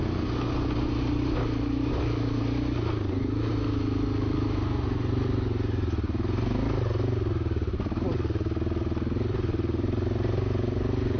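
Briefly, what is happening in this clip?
Enduro motorcycle engine running at a fairly steady speed while riding.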